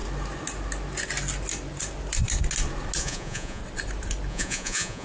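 Pliers gripping and turning a small nut on a vacuum cleaner's plastic handle section: a run of irregular small metal clicks and snips, busiest between about two and three seconds in.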